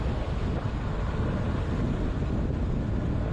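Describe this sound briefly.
Wind buffeting the camera microphone during a fast downhill ride: a steady, loud rumbling rush, heaviest in the low end.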